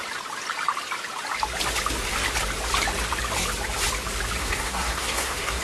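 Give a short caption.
Water trickling and splashing in a plastic bucket of soapy water as a cat sitting in it is washed by hand.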